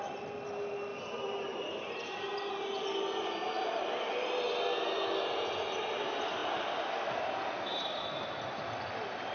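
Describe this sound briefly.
A basketball being dribbled on a hardwood court, with shoes squeaking on the floor and players' voices echoing in the arena hall.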